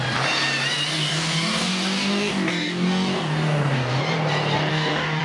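Rally car engine running hard at high revs, its note climbing, dropping briefly about three seconds in as it changes gear, then holding fairly steady.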